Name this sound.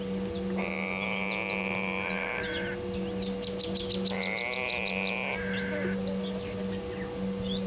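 go-away-bird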